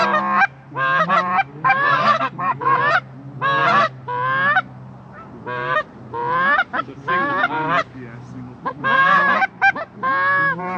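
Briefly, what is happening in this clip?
Geese honking.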